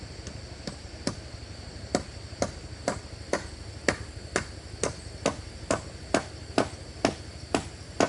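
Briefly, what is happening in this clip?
Hammering during timber bridge repair.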